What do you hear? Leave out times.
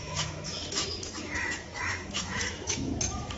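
Table knife scraping over crisp toasted sandwich bread on a ceramic plate while spreading butter.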